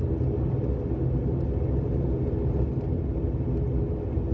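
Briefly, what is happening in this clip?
Cabin noise of an ATR 72-600 turboprop rolling along the runway after touchdown: a steady drone of its engines and propellers.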